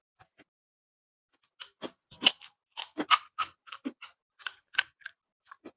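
Crisp fried fuchka (pani puri) shells crackling and crunching in a quick run of sharp crackles about one and a half seconds in, which fades to a few faint ticks near the end.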